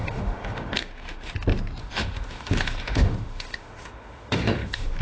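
Irregular clicks and knocks of hard plastic as the clamshell housing of a Milwaukee corded angle grinder is handled and pulled apart after its screws are out.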